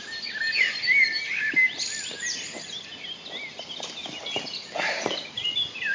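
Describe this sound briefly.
Small songbirds chirping and singing in repeated short phrases throughout, with scattered crunches and scuffs of feet moving on gravel.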